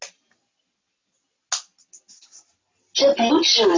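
Dead quiet broken by two short, faint clicks about a second and a half apart, then a woman's voice begins near the end.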